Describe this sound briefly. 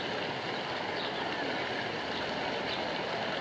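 Steady wash of water in a shallow stream, stirred by a dog wading through it.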